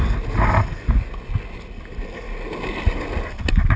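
Longboard wheels rolling fast over asphalt, a steady rumble with wind on the microphone. Near the end comes a string of sharp clacks as the wheels run onto the bridge deck's seams and inset rails.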